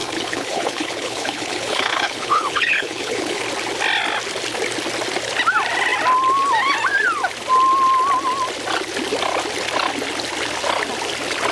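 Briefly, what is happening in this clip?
Fountain water trickling and splashing steadily onto a bathing Amazon parrot, with bursts of splatter as it ruffles and spreads its wet feathers in the stream.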